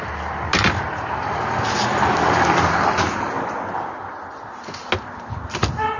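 Handling noises from a Citroen C4 Grand Picasso's hinged boot floor panel and folding third-row seat: a sharp clunk about half a second in, then a rushing handling noise. A further click and a short squeak come near the end.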